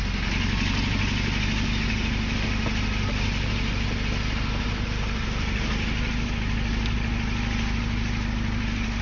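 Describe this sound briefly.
Caterpillar D11 bulldozer's diesel engine running steadily as the dozer pushes dirt, a deep, even drone.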